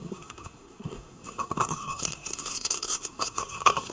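Paper wrapping on a small watercolour sample palette pack being peeled and torn open by hand: a run of scratchy rustles and scrapes starting about a second in.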